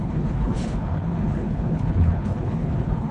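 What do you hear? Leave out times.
Steady low rumble inside a Chiba Urban Monorail car, with scattered light clicks.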